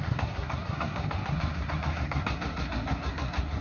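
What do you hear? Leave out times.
Single-cylinder diesel engine of a homemade công nông three-wheeled truck chugging with a fast, even beat as the truck creeps along the lane.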